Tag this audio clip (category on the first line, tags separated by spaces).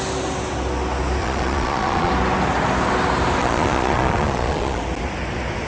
Sound effects > Vehicles
highway road truck